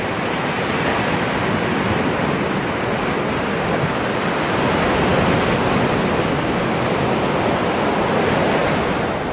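Ocean surf washing onto a beach: a steady rush of breaking waves that swells gently and begins to fade out near the end.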